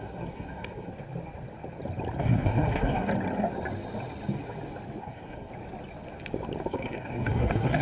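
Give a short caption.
Scuba diver breathing through a regulator underwater.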